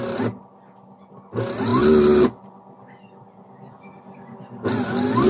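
Electric sewing machine stitching lace onto fabric in three short runs, its whine rising in pitch as each run speeds up, with a faint steady hum between runs.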